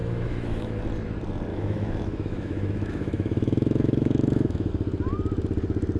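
Honda Ruckus 49 cc four-stroke scooter engine running at low speed on a dirt track. About three seconds in, its note turns louder and evenly pulsing.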